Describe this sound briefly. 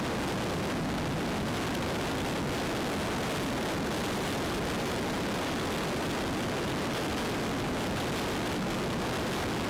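Arctic Cat Wildcat side-by-side driving at speed, its engine mostly buried under loud, steady wind buffeting on the microphone.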